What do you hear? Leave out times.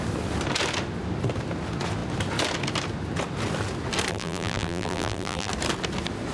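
Takeaway packing at a counter: a paper bag rustling and cardboard burger boxes being handled and set down, many small clicks and knocks over a steady low hum.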